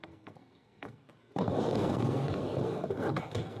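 A skateboard dropping in on a halfpipe: about one and a half seconds in, the wheels come down onto the ramp with a sudden loud onset, then roll on with a steady rumble across the ramp surface.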